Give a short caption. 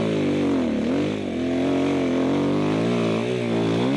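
Enduro motorcycle engine being ridden, its revs rising and falling constantly.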